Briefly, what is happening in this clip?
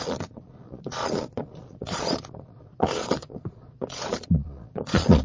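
Hand socket ratchet clicking in quick bursts as it is swung back and forth, undoing the lower seat belt anchor bolt in a car. A few dull knocks come between the bursts.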